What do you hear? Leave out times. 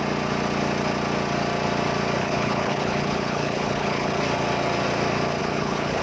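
Petrol engine of a homemade band sawmill running steadily under load while the band blade cuts along a red box log.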